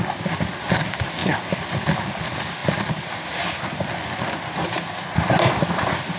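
Laptop keyboards being typed on by many people: scattered faint key clicks at an irregular pace, with a louder cluster of knocks about five seconds in.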